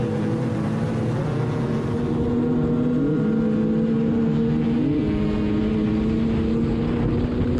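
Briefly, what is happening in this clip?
Honda CR500's single-cylinder two-stroke engine at hard throttle, heard from on board.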